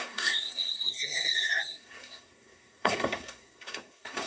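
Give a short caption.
A door being handled and opened, its hinge squealing in a few high glides, amid a string of knocks and shuffling movement.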